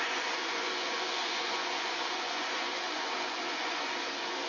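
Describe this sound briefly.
Airbus A320neo's twin turbofan engines during the landing roll.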